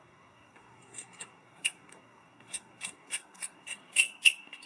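Small metal parts of a color-sorter ejector valve clicking and tapping together as they are fitted by hand: about a dozen sharp, uneven clicks, the two loudest near the end.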